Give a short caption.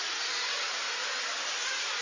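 Several nitro-powered RC sprint cars racing together, their small glow-fuel engines making a continuous high buzzing whine that rises and falls in pitch as they accelerate and lift through the turns.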